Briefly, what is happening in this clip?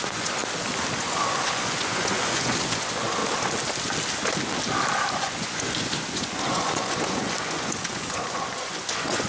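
Heavy rain pouring down and pattering on the microphone, mixed with the hiss of wheels rolling through water on a flooded road. A few sharp knocks cut through it.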